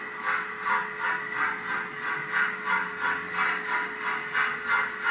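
HO-scale model steam locomotive's sound unit playing a steady chuffing with hiss, about two to three puffs a second, as the engine runs slowly. A faint steady hum sits underneath.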